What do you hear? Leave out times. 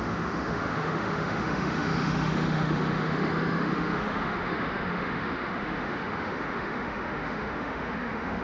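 Outdoor street ambience.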